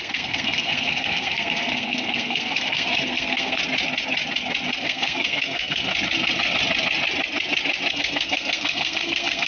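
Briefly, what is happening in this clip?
Old small tractor's diesel engine running slow and steady under load while hauling a trailer of sprayer tanks, its firing pulses clearly knocking.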